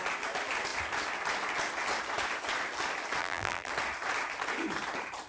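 Audience applauding with many hands clapping; it starts suddenly and dies down near the end.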